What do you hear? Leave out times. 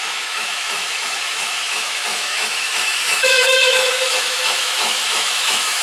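Steam tank locomotive No. 419 working a passenger train as it approaches, its exhaust beats and steam hiss growing steadily louder.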